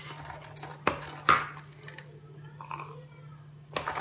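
Short clatters and rustles of ingredients being handled at a steel mixer jar. The loudest comes about a second in and a longer rustle near the end, over a steady low hum.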